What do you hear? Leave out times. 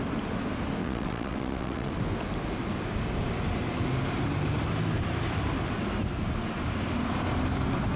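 Double-decker bus engine and tyre noise growing louder as it approaches along the road, over general traffic noise.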